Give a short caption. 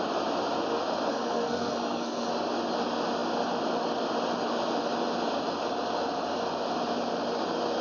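EF65 electric locomotive easing a train of coaches along a station platform at walking pace.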